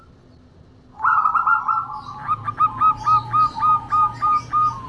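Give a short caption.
Female zebra dove calling to a male: rapid staccato cooing in repeated bursts of quick notes.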